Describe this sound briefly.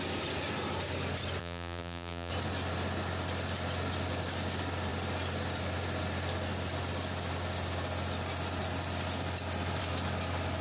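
Massey Ferguson 3080 tractor's diesel engine running steadily under load, pulling a disc harrow through stubble, heard from the driver's seat.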